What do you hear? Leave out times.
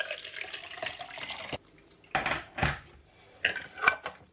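A plastic tumbler with a screw-on straw lid being opened, filled and closed, with clicks and knocks of the plastic lid and cup.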